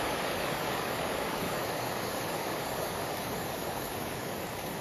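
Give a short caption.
Steady rush of river water pouring over rocks and a low weir, easing off slightly.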